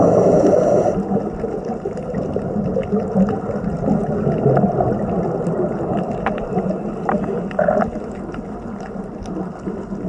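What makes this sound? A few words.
water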